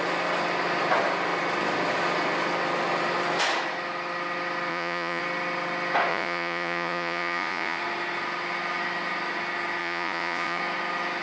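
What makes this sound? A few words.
factory machinery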